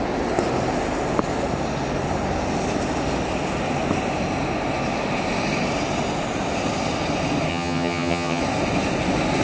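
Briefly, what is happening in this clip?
Great Western 64xx 0-6-0 pannier tank locomotive 6412 drifting into the station and standing at the platform, giving off a steady hiss of escaping steam.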